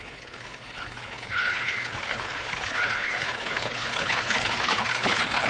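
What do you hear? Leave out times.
Crows cawing.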